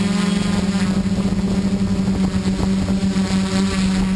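Xaircraft X650 quadcopter's electric motors and propellers running, a steady, loud hum with a few faint knocks.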